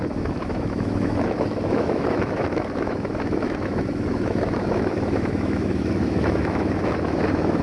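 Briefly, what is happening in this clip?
A vehicle driving at road speed: steady noise of tyres, wind and engine.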